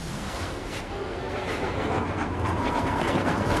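Dogs panting, a rapid run of breaths that grows gradually louder, with a short rising vocal sound from a dog near the end.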